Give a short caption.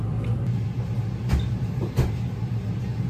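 Steady low rumble of restaurant room ambience, with a few light clinks and taps of tableware.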